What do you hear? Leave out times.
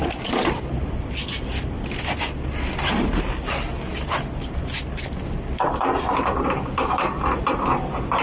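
Steel adjustable wrenches clinking and scraping as they are picked up and fitted onto a brass flare nut on an air conditioner's liquid-line service valve.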